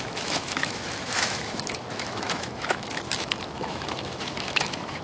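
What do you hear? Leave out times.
A small fire catching in a nest of wood shavings, crackling with scattered sharp pops.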